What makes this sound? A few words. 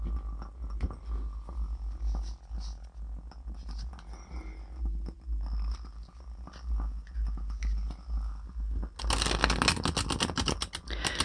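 playing cards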